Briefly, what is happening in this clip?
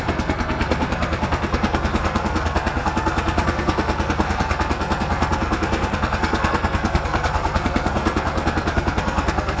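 Small wooden fishing boat's engine running steadily under way, with a rapid, even knocking beat.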